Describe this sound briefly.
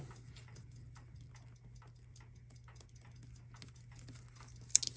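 A timepiece ticking rapidly and evenly, with a few sharper clicks of small metal parts and tweezers on the bench.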